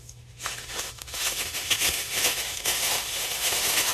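Tissue paper crinkling and rustling as it is handled and pulled about, starting about half a second in.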